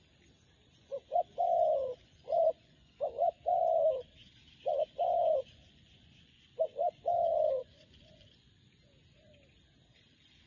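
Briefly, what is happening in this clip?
Spotted dove cooing.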